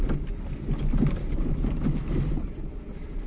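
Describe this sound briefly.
A car driving slowly over a rocky, gravelly riverbed, heard from inside the cabin.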